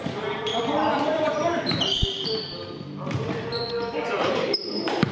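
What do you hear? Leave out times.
Live basketball game sound in a gym: a basketball bouncing on the hardwood court amid players' indistinct shouts and chatter, echoing in the hall.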